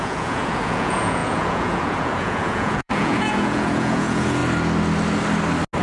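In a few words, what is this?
traffic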